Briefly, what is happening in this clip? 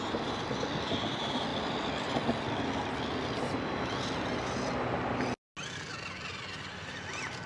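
Small electric motor and gearing of a 1/24-scale RC rock crawler running as it crawls over rock, building gradually louder, with the tyres scrabbling on the stone.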